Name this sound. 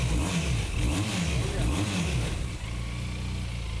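motorcycle engine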